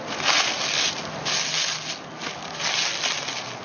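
Clear plastic bag crinkling and rustling in irregular crackly bursts as it is pulled open and handled.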